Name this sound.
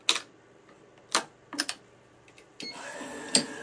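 stringing machine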